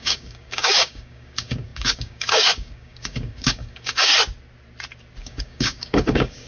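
Blue painter's tape being pulled off the roll in three loud tearing pulls about a second and a half apart, then pressed down by hand. Small taps and rubs follow as the taped pistol and light are handled.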